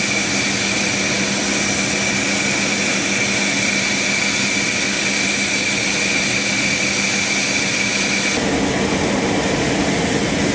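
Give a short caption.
Steady turbine whine from a parked HH-60W Jolly Green II helicopter: a high tone over an even rush, with no rotor beat.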